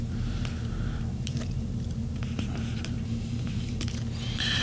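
Steady low electrical mains hum in the recording, with a few faint clicks and a soft brief rustle near the end.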